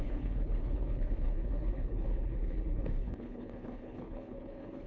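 Honda CB500X parallel-twin engine running while the motorcycle is ridden, with heavy low rumble from wind and road. About three seconds in the sound changes abruptly at a click and turns quieter and steadier.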